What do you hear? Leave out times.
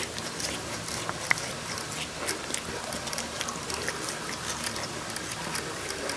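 Kitten grooming itself, faintly licking its paw and fur, with many small irregular clicks and ticks.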